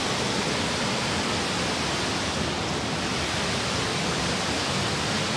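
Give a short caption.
Steady rush of a waterfall and its stream: a constant, even noise that does not change.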